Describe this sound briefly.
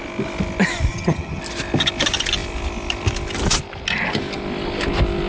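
Scattered knocks and bumps on a small boat's deck as someone moves about and handles gear, over a steady hum.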